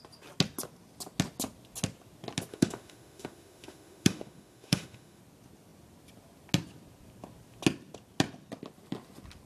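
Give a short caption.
Basketball bouncing on hard pavement.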